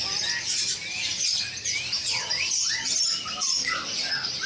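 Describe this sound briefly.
Many caged birds chirping and chattering together, a dense overlap of short, high calls and quick pitch glides.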